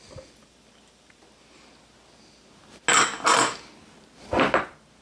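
A spoon clattering against a mixing bowl while diced vegetables are scraped in: two sharp clinks close together about two and a half seconds in, and a third a second later.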